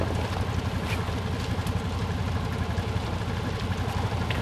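Side-by-side UTV engine idling steadily, a low even hum.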